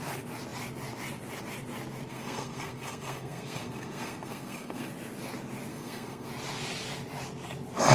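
Whiteboard duster rubbing across a whiteboard, wiping off marker writing with steady back-and-forth strokes. A brief louder sound comes near the end.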